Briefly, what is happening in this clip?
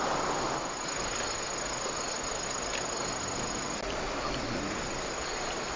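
Shallow water running and trickling steadily.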